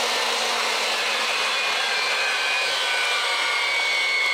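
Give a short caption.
Electric pipe threading machine running forward, its die cutting a thread onto a steel pipe.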